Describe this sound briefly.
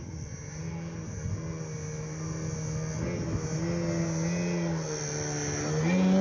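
Radio-controlled aerobatic model airplane flying past: its motor and propeller note wavers up and down with the throttle and grows louder as it comes close.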